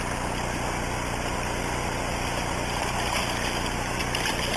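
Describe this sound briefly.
River water flowing steadily over the shallows.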